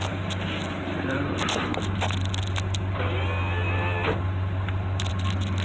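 Power window motor in a 1969 Buick Electra's door running the glass with a steady low hum, with a sharp click about four seconds in.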